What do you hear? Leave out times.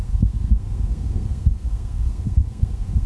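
A heartbeat heard through the bell of an MDF ProCardial cardiology stethoscope.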